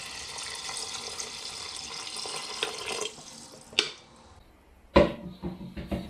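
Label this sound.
pouring water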